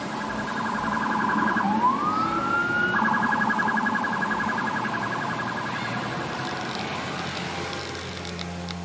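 Emergency vehicle siren over a background of street noise. A rapid warbling tone breaks into a rising wail about one and a half seconds in, goes back to rapid warbling, and fades away. A low steady drone sets in near the end.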